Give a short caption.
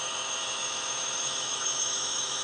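Motor-driven grinding wheel of a tool-and-cutter grinder running with a steady hum while an end mill is sharpened against it in two passes.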